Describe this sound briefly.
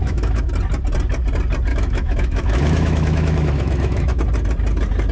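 1968 Dodge Charger R/T's V8 engine idling steadily on its newly installed Demon carburetor.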